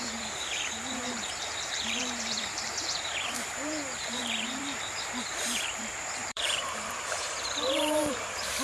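Low hooting animal calls repeating at uneven intervals over the hiss of river water, with high descending chirps about once a second and a steady high-pitched whine.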